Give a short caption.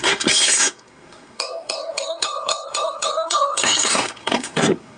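Metal parts of a flight recorder's stainless steel housing clinking and ringing as they are worked loose.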